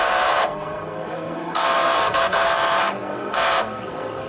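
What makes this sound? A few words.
police siren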